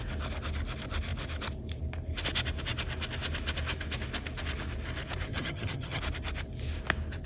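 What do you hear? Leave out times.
Metal bottle-opener scratcher scraping the latex coating off a paper scratch-off lottery ticket in rapid, continuous strokes.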